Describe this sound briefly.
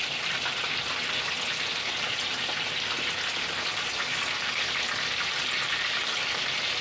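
Chicken karaage pieces, coated in potato starch, deep-frying in hot oil: a steady, dense sizzle with fine, high-pitched crackling (pachi-pachi).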